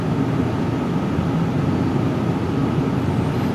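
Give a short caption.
Steady fan or ventilation hum, mostly low in pitch with a faint thin tone above it.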